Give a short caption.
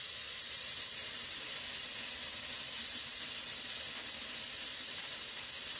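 Propane hissing as it is transferred from a larger tank into a Flame King 1 lb refillable cylinder through its brass fill valve.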